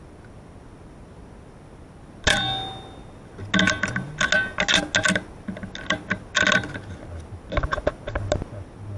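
A single loud, sharp shot from the hunting rifle about two and a half seconds in, with a brief ringing tail. It is followed by a few seconds of quick metallic clicks and clacks as the rifle and scope are handled and shaken.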